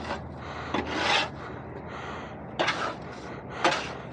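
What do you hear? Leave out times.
Steel bar scraping and prying packed mud and dirt off a steel trailer deck and skid, in many irregular rasping strokes.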